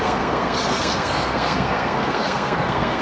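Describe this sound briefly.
Adelaide Metro 3000-class diesel railcars running along the line, a steady noise of engines and wheels on rail.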